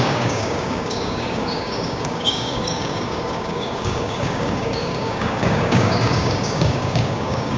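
Basketball being played on a hardwood gym court: sneakers squeak again and again in short, high chirps, with the low thuds of the ball and running feet over the steady din of a large hall.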